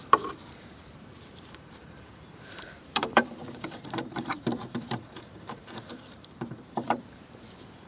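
Green nylon ratchet strap being handled around plastic buckets in a wooden pallet crate: scattered clicks and knocks from the buckle and wood, with the webbing rubbing. Near the end, a short swish of strap being pulled through.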